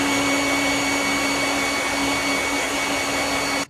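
Hand-held hair dryer running at a steady pitch, a constant whine over rushing air, cut off abruptly near the end.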